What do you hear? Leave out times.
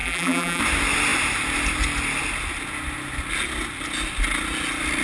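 Motocross bike engine heard from an onboard camera, revving hard in three long surges of acceleration, with quieter part-throttle running between them. Wind rumbles on the microphone under the engine.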